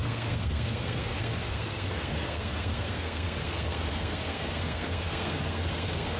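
Heavy rain pelting a car's roof and windshield, heard from inside the cabin as a steady dense hiss, over the low, even rumble of the car driving along the highway.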